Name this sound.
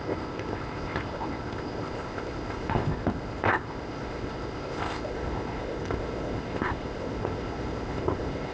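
stream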